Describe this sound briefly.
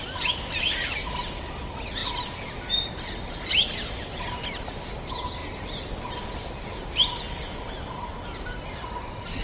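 Birds calling with short, sweeping chirps scattered throughout, a few standing out louder, over a faint note repeated at an even pace and a steady background hiss.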